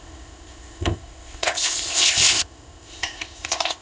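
Kitchen handling sounds around a stainless-steel mixing bowl: a soft thump about a second in, a brief rushing hiss lasting under a second, then a few light clicks near the end.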